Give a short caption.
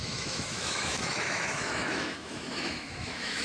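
Wind buffeting the microphone over a snowboard sliding and scraping on packed snow during a downhill run.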